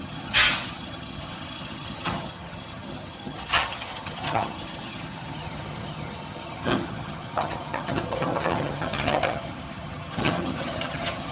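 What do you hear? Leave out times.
Mack LR garbage truck's diesel engine running at idle while trash is loaded at the rear hopper, with repeated sharp bangs and clatters.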